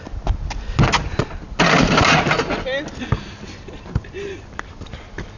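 A basketball thudding and bouncing, with a louder rattling clatter about one and a half seconds in as the ball strikes the hoop on a missed dunk attempt.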